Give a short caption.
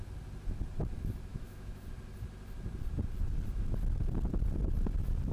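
Strong wind buffeting the microphone.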